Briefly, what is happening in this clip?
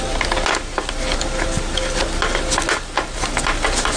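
Irregular small clicks and taps of a screwdriver and fingers working a wire under a metal terminal screw on the plastic back of a fire alarm horn-strobe, as the wire is fastened.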